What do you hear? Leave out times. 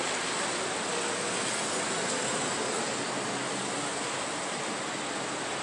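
Porsche Boxster Spyder's flat-six engine running at low speed as the car rolls out and pulls past, over steady street traffic noise.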